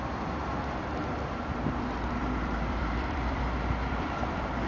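Union Pacific GE AC4400CW (CW44AC) diesel-electric locomotive running light as it moves slowly away down a yard track, its 16-cylinder diesel giving a steady low rumble.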